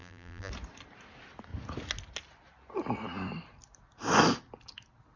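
A man's breathing and mouth sounds close to the microphone: small clicks, a short hummed murmur about three seconds in, and a loud exhale a little under four and a half seconds in.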